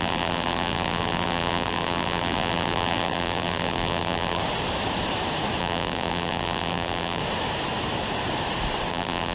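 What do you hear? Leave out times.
Waterfall: falling water rushing in a steady, even noise that does not change.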